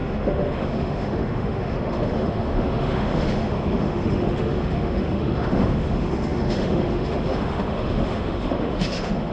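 Water lapping and splashing close by as a paddleboard glides over calm sea, with a few brief sloshes about three and a half, seven and nine seconds in, over a low steady rumble.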